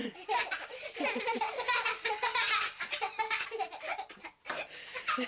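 People laughing, with short pauses.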